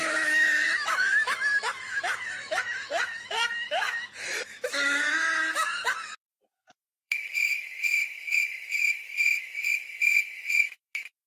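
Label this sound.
laughter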